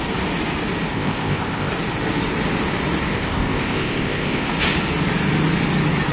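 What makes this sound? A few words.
freight train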